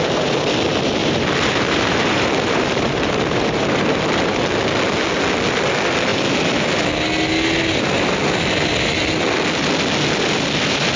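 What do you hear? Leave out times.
Honda CBR954RR's inline-four engine at track speed, heard through heavy wind rush on the onboard microphone.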